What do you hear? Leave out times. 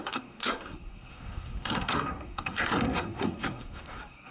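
Aluminium tailgate-ladder brackets and steel hitch pins being handled and worked by hand, giving an irregular run of sharp metallic clicks, clacks and rattles with short pauses between them.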